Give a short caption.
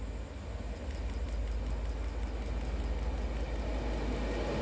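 A locomotive-hauled freight train passing close by on the platform track.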